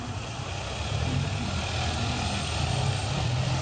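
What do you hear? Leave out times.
Street traffic.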